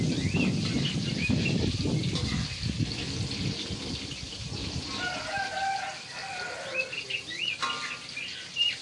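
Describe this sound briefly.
Sliced eggplant frying in oil in a wok, a steady sizzle, with a metal spatula in the pan. Small birds chirp on and off throughout.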